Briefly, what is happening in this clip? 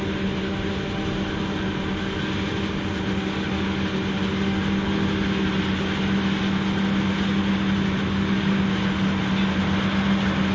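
John Deere 9500i self-propelled forage harvester chopping corn for silage, running together with a John Deere tractor pulling the forage wagon alongside.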